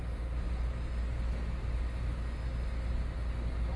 民安里, Taipei City - Small park
Temporary nature of the small park, Traffic Sound, Binaural recordings, Zoom H4n+ Soundman OKM II